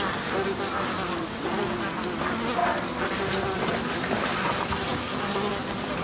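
Hornets buzzing, a faint wavering drone, with a few faint clicks.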